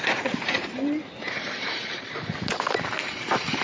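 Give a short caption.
Small electric RC truck driving over cracked asphalt and gravel, its motor running and tyres on grit, with clicks and knocks throughout.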